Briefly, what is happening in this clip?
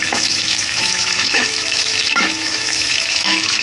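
Stir-frying in a metal wok: oil sizzling steadily under garlic, shallots, chili and shrimp, while a metal spatula clanks and scrapes against the wok many times.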